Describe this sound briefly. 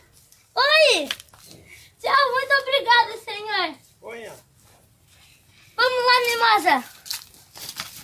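Crackling, rustling steps and movement through dry straw and leaves.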